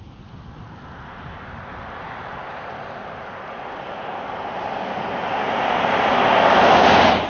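A car driving past, its tyre and road noise building slowly over several seconds to a peak, then cutting off abruptly near the end.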